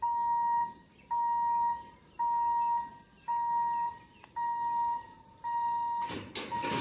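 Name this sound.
level crossing alarm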